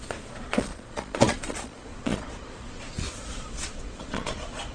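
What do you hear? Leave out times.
Sealed trading card boxes being handled and restacked on a table: a handful of short knocks and rustles.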